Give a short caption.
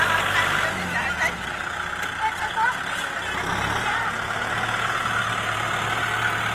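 Kubota M6040 SU tractor's diesel engine running under load as its front blade pushes soil.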